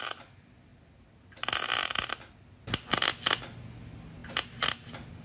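Wire-feed (MIG) welder crackling in a run of short bursts with pauses between, welding a nut onto the stub of a snapped bolt in an aluminium motorcycle crankcase so that the bolt can be turned out.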